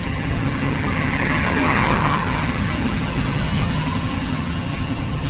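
A motor vehicle's engine running steadily nearby, a low hum, with a swell of noise about two seconds in.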